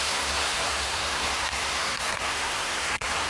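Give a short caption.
Small waterfall spilling over a rock ledge into a shallow pool.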